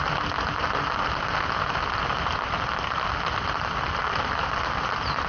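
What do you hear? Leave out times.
Steady rain falling on a pond.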